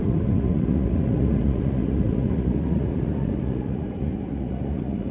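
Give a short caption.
Cabin noise of a Boeing 737 MAX 9 airliner on its landing roll.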